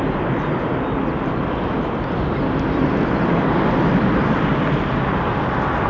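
Airbus A330-900neo's Rolls-Royce Trent 7000 turbofans running at climb power as the airliner pulls away: steady jet engine noise, swelling slightly about halfway through.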